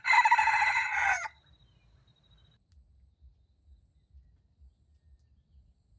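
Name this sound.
rooster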